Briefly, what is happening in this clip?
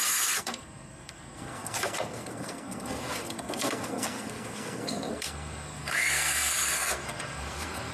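Power drill run in three short bursts, each rising in pitch as it spins up, taking apart a window air conditioner. Clicks and knocks of handling come between the bursts.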